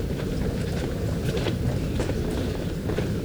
Sound effects > Human sounds and actions
Quiet street steps
Man walks in quiet small street in the beguinage of Tongeren, Belgium. Birds. Children.
steps, street, beguinage